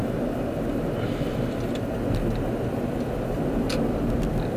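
Car driving, heard from inside the cabin: steady engine and tyre rumble with road hiss, and one short sharp click about three and a half seconds in.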